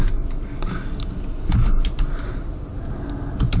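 Computer keyboard being typed on: a handful of separate, unevenly spaced keystrokes.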